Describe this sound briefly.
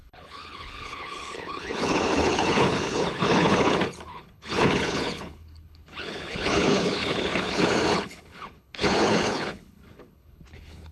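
Electric motor and geared drivetrain of an Element RC Enduro Trail Walker crawler whining in four bursts of throttle.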